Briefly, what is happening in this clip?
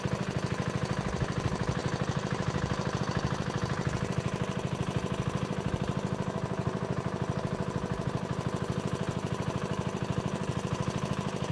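Small engine running steadily at one speed with a rapid, even knocking beat.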